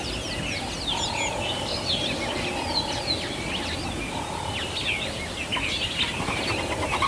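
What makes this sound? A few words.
owl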